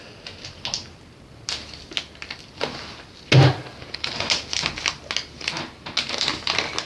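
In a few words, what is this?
plastic packet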